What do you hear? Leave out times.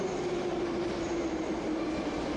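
Metro train running: first, from inside the car, steady wheel and running noise with a motor whine.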